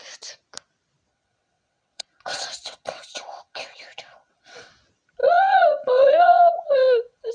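A high-pitched voice making breathy whispered noises in short bursts, then, about five and a half seconds in, loud drawn-out wailing cries that bend up and down in pitch, several in a row.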